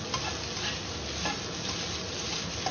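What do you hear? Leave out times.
Chopped imitation crab sticks sizzling in a nonstick wok while a spatula stirs and scrapes them.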